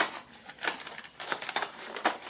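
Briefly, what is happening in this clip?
Clear plastic toy packaging being pried open, crackling and clicking irregularly.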